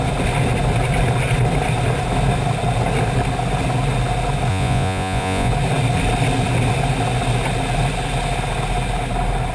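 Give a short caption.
Piper PA-18 floatplane's piston engine and propeller running steadily, heard from outside on the float, with the rush of water along the float beneath it.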